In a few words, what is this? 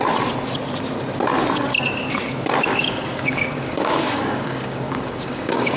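tennis ball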